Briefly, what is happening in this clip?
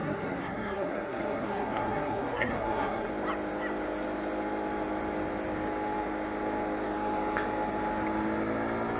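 Motor scooter's engine running steadily at cruising speed.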